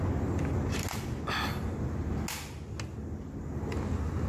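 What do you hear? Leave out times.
Circuit breaker toggles on a distribution board being flipped by hand.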